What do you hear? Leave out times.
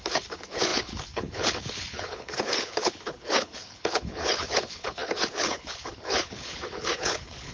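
A snow brush scraping and crunching through ice pellets and crusted ice on pavement, in quick irregular strokes.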